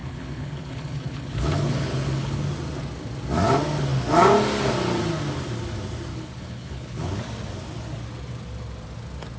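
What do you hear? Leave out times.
Infiniti Q50's stock exhaust, idling and revved several times in short blips.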